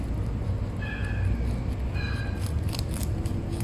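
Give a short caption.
Two young rabbits chewing raw baby carrot pieces off a skewer: a run of crisp, irregular crunching clicks.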